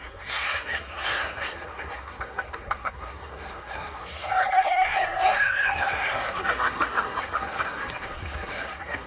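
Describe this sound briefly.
A large flock of black Kadaknath chickens clucking continuously.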